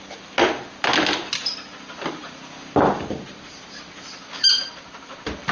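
Toys knocking and thunking against a plastic toy bin as they are handled, with several separate knocks and one short high squeak about three-quarters of the way through.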